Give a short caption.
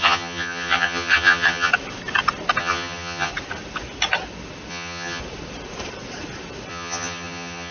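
A few single mouse clicks.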